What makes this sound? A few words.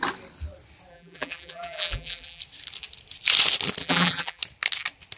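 card pack wrapper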